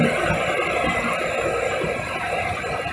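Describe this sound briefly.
Light-rail train at a station platform.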